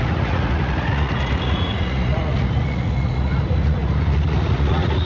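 Motorcycle engines in street traffic, a steady low rumble that gets louder over the last second or two as a bike comes close.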